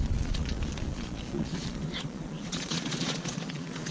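Thin plastic bag crinkling and crackling in irregular bursts as a cat feeds with its head inside it and moves about with the bag still on its head.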